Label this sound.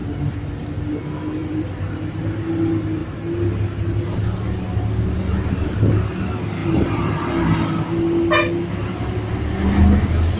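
bus engine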